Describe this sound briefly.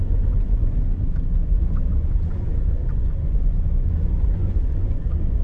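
Land Rover Defender 90's engine running at low speed over a rough dirt track, heard from inside the cab; the engine note rises and falls with the throttle.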